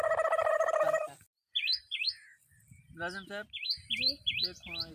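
Birds chirping in short sharp calls: two about two seconds in, then a quick run of five near the end. A loud held tone with overtones comes first, lasting about a second.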